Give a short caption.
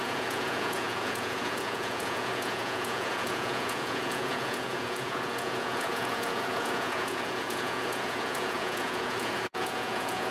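Hamilton metal lathe running under power while turning steel stock, its gear train giving a fast, even clatter over a steady hum.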